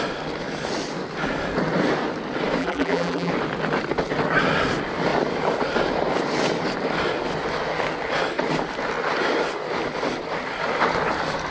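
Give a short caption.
Fat bike being ridden: a steady rolling and rumbling noise from the wide tyres on the trail, with many rattles and clicks from the bike over bumps, and wind on the microphone.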